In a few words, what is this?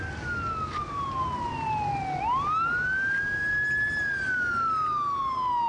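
siren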